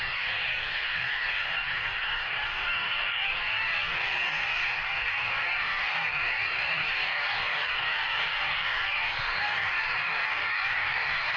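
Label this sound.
jet engine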